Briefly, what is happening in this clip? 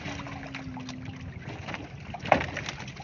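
Water sloshing, with scattered knocks and clatter.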